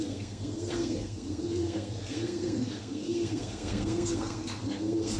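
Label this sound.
pigeon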